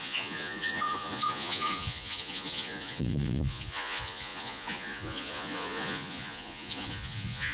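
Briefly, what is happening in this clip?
Water trickling and splashing in a concrete water trough where water buffaloes are drinking.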